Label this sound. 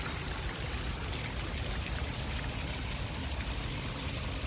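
waterfall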